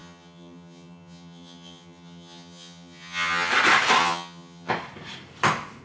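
Adhesive tape pads tearing away for about a second as a tablet is pulled off a wooden stand, followed by two short sharp knocks as it is handled.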